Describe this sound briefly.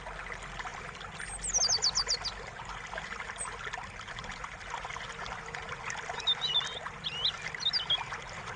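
Steady rush of running water.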